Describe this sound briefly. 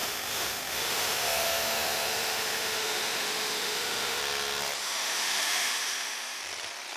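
Electric drill boring into a bowling ball next to the thumb insert, the bit grinding through the ball's shell. The motor runs at a steady pitch.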